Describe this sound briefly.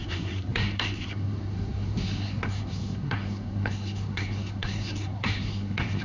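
Chalk writing on a blackboard: irregular sharp taps and light scratches as the chalk strikes and drags across the board, over a faint low steady hum.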